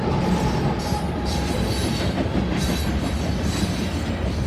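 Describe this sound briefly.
Freight train of covered grain hopper cars rolling past a grade crossing: a steady rumble with the clack of wheels on the rails.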